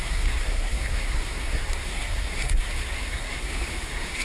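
Low rumble of wind and handling noise on the camera microphone, with one short thump a little past halfway.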